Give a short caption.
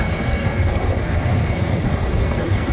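Freight train led by BNSF diesel locomotives passing close by: a loud, steady rumble of engines and rolling wheels.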